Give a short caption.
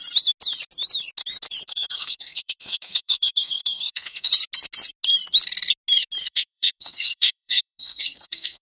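A male jongkangan coklat (cingcoang cokelat) singing in a cage: a long, rapid, high-pitched run of varied rolling and fluting notes.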